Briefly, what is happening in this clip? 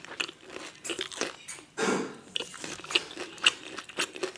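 Close-miked chewing of a soft tortilla taco roll: many short, wet mouth clicks and smacks throughout.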